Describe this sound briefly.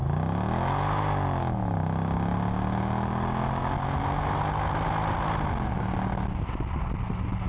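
Exhaust of a Mercedes SL55 AMG's supercharged 5.4-litre V8, resonator deleted, heard right at the tailpipe while driving.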